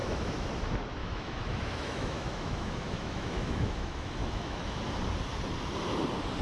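Heavy ocean surf churning and breaking against a rocky lava shoreline, a steady roar, with wind buffeting the microphone.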